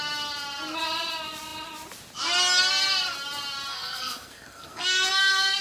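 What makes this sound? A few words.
sheep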